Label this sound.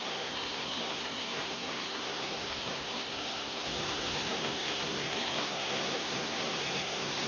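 waterfall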